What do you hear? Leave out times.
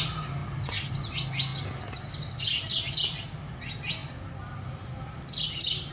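House sparrows chirping in short runs of chirps, several times, over a steady low hum.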